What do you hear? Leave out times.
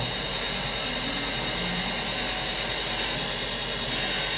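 Automatic double-axis, four-cutter CNC wood lathe turning baluster blanks: a steady machine whine from the spindles and cutters over the hiss of wood being cut away.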